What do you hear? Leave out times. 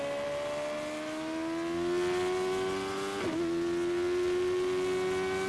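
Sports motorcycle engine running hard on a race track, its note climbing slowly as it pulls through a gear.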